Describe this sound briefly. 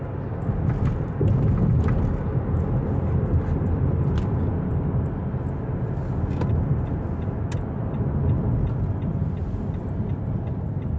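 Car cabin noise while driving: a steady low rumble of engine and road.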